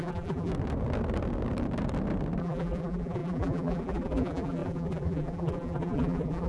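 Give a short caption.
Delta IV Heavy rocket's three RS-68A engines in flight: a loud, continuous deep roar full of crackle. The high crackle dulls over the stretch as the rocket climbs away.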